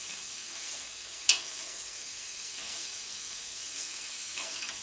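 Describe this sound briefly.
Paneer slices sizzling as they fry on a hot iron tawa. A metal spatula clicks against the pan a few times as they are turned.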